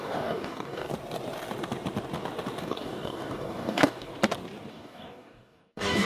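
Skateboard rolling over pavement, with voices in the background; about four seconds in come two sharp clacks of the board half a second apart, then the sound fades out.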